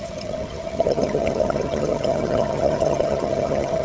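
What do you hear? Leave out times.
Diver breathing through a scuba regulator underwater.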